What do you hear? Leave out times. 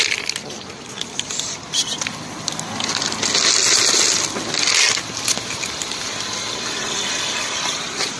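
Several kittens eating dry cat kibble: irregular crunching and scuffling, with a few louder bursts of rustling noise.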